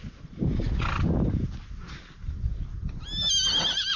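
A horse neighing near the end: a high whinny that quavers as it goes on. About a second in there is a loud, noisy rush.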